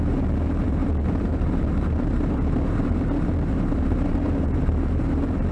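Avian Adventurer homebuilt light aircraft's engine and propeller running steadily in flight, a constant low drone mixed with wind rush on an airframe-mounted GoPro.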